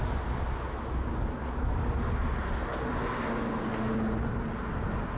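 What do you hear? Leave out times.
City street ambience: a steady hum of road traffic.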